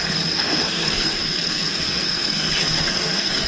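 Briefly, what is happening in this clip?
13 Fishing Origin FB casting reel being cranked during a topwater retrieve.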